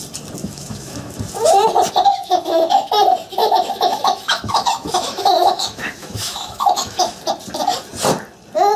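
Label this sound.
baby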